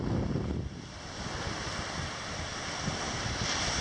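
Surf washing onto a sandy beach, with wind buffeting the microphone. The low wind rumble eases about a second in, and the hiss of the surf grows toward the end.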